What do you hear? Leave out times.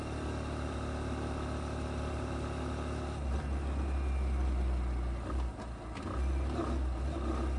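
Kymco Quannon 125 motorcycle's 125 cc engine running at steady road speed, heard from the rider's helmet.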